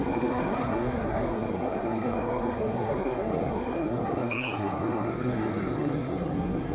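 MTR M-Train electric multiple unit running past into an underground platform: a steady loud rumble of wheels on rail and running gear, echoing in the station box. There is a brief high squeal about four and a half seconds in.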